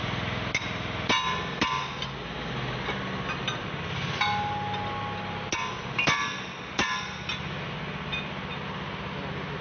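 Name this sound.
wrench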